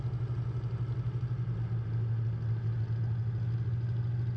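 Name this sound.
aircraft engine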